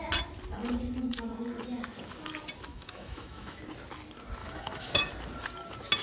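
Metal spoon and fork scraping and clinking against a ceramic plate while eating, with a sharp clink about four and a half seconds in and a quick cluster of clinks just after six seconds.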